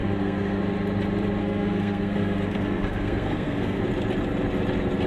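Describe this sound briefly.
Car engine heard from inside the cabin, rising in pitch as the car accelerates.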